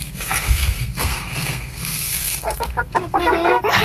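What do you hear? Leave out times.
Hens clucking repeatedly around grain being scattered for them, with the crinkly rustle of a plastic feed bag as grain is scooped out of it.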